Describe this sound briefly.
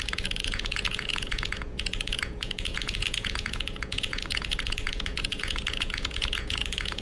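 Fast, continuous typing on a Keycult No. 2/65 custom mechanical keyboard: Auralite linear switches lubed with 205g0, an aluminium plate and GMK doubleshot keycaps, with a few brief pauses in the key strokes.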